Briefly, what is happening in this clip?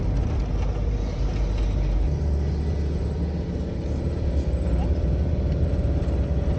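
A motor vehicle driving along a highway, heard with a steady low engine and road rumble.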